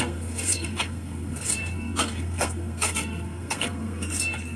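Light metallic clinks and taps of a steel spoon against a steel bowl and wok, about a dozen at irregular intervals, several ringing briefly, as fried bottle-gourd kofta balls are lifted out of the oil.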